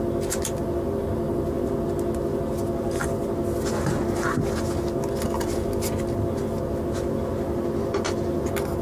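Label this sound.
hand rubbing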